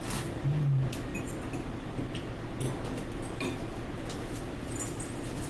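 Spoons and forks clinking and scraping against bowls and dishes as two people eat, in scattered single clicks. A short low hum comes about half a second in, and a rustle near the end.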